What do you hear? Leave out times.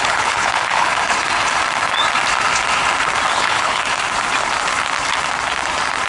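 Light rain pattering in many small ticks.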